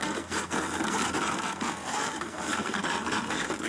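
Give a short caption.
A hard plastic jug shaken vigorously.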